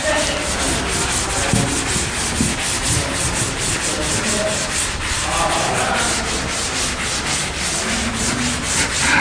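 A cloth wiping chalk off a chalkboard in rapid, rhythmic back-and-forth strokes, with one short knock a little under two seconds in.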